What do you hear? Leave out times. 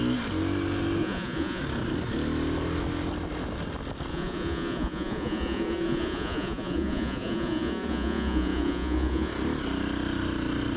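Dirt bike engine running under load on a trail ride, its pitch rising and falling with the throttle as the rider works up and down through the revs.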